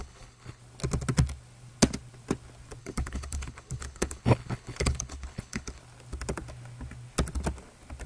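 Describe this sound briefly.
Typing on a computer keyboard: short bursts of rapid key clicks with pauses between them.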